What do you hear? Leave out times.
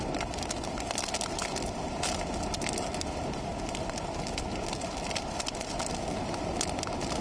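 Hurricane-force wind and driving rain: a loud, steady rush buffeting the microphone, with a dense crackle of rain through it.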